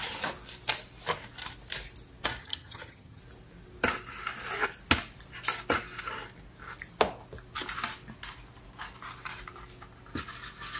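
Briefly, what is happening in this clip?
A person biting and chewing breaded fried fish: irregular clusters of crunches and wet mouth clicks, with short pauses between them.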